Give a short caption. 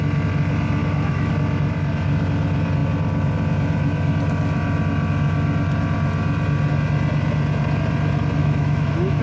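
Off-road 4x4 engine held at steady high revs, a continuous drone with no breaks, while pulling a stuck vehicle through mud on a tow line.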